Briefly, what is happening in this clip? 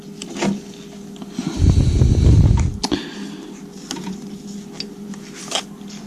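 Small clicks and rustles of wires being twisted together under a plastic wire nut, over a faint steady hum.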